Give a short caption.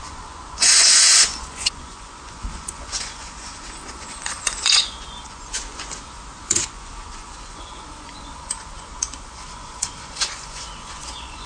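Aerosol cleaner sprayed from a can in four short hissing bursts onto small carburetor parts.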